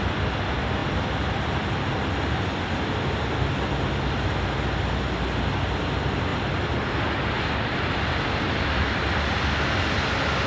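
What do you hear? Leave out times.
Scania R480 hook-lift truck's six-cylinder diesel engine idling steadily.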